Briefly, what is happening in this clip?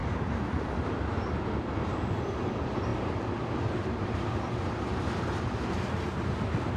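Freight train of tank cars and boxcars rolling past close by: steel wheels running on the rails with a steady, loud rumble and clatter.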